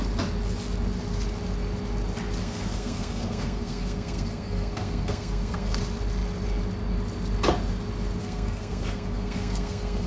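A steady low hum and rumble of shop machinery with a faint constant tone. Scattered light clicks and knocks come from sandwich making, and the sharpest click falls about two-thirds of the way in.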